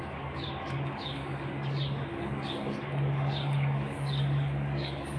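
Small birds chirping repeatedly, about two short falling chirps a second, over a louder low hum that swells and fades in stretches.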